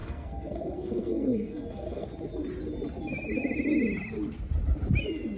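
Domestic pigeons cooing, low and bending in pitch. A short high rapid trill comes twice in the second half, and a single sharp thump lands about four and a half seconds in.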